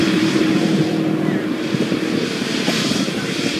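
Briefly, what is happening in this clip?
F35 hovercraft's engine and fan running steadily at a constant pitch, growing fainter as the craft travels away across the grass.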